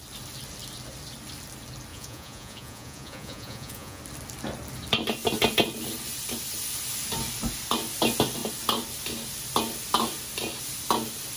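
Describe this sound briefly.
Stir-frying in a Chinese wok.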